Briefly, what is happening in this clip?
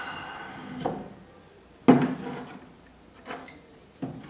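A steel blade being handled in a plastic bottle and bucket: scraping and rubbing, and several knocks.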